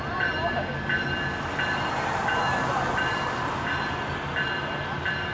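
Canadian Pacific GP20C-ECO diesel locomotive running slowly with a low, steady engine hum, while a bell rings steadily about three strokes every two seconds. Faint crowd voices underneath.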